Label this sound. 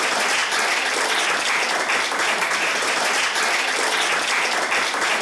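audience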